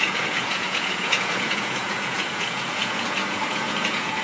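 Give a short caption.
OO-gauge model train running along the layout's track, a steady rolling rattle of wheels on rail.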